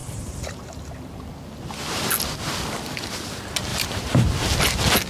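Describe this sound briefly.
Steady low wind and water noise around a small fishing boat.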